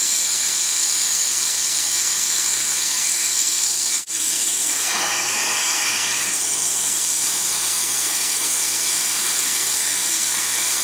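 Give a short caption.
Steady loud hiss and whir of dental equipment during an Er,Cr:YSGG water laser (Waterlase iPlus) procedure: the laser's air-water spray with suction.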